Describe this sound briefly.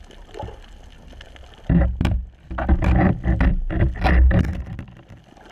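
Underwater water noise picked up through an action camera's housing, a muffled hiss with scattered clicks.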